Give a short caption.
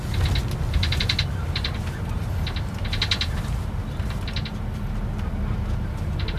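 Low, steady rumble of a moving double-decker bus heard from inside the upper deck.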